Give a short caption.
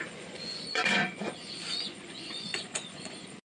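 Chickens peeping and calling over and over.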